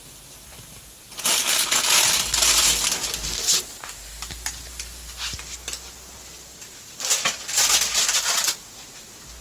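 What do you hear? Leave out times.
Parchment paper rustling and crinkling as a sheet of freshly baked sopes is pulled off the oven rack, in three bursts.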